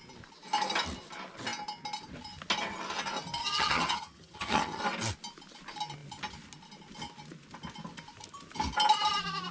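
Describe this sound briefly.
A herd of domestic goats bleating, with many separate calls, some overlapping. In the latter part a thin steady ringing tone runs under the calls.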